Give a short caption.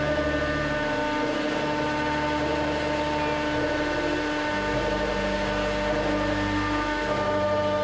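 6090 CNC router running: the spindle whines steadily as a round-nosed bit cuts grooves into a pine panel.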